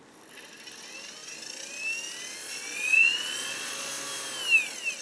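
Milling spindle motor starting from rest on its first test run, its whine climbing in pitch and loudness as the speed-control knob is turned up. It drops back about four and a half seconds in, then rises again near the end.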